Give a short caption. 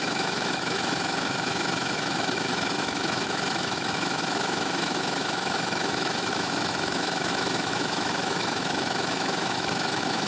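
Small engine of a belt-driven concrete mixer running steadily at an even speed.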